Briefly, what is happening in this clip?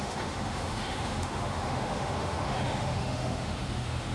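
Jeep Wrangler JL Rubicon on 37-inch tyres crawling up to and onto a boulder, its engine running low and getting louder as it nears, the engine note rising and falling as the throttle is worked.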